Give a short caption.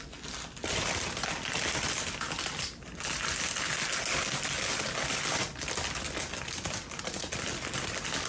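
Clear plastic bags crinkling and rustling as hands sort through small zip-lock bags of diamond painting drills inside a larger plastic bag.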